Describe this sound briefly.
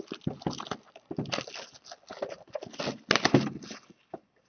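A trading-card hobby box of 2014 Panini Certified football being torn open and its foil card packs crinkled and ripped open. The crackling and tearing come in irregular bursts.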